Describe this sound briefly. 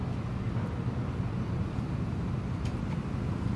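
Steady low engine rumble with an even background hiss.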